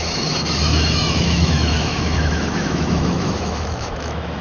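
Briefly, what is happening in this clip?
Fishing reel working against a fish pulling on a bent rod, the drag and retrieve clicking in spurts; the angler takes the fish for a barracuda that grabbed his hooked snapper. A steady low hum runs underneath.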